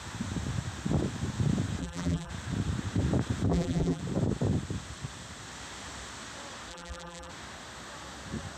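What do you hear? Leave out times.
Wind blowing through trees, the leaves rustling steadily.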